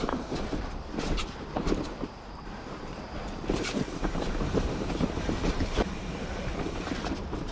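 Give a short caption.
Mountain bike riding fast down a rocky dirt singletrack: steady rattle and tyre noise with frequent sharp knocks as it runs over rocks and roots.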